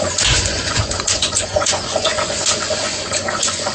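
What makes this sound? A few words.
clicks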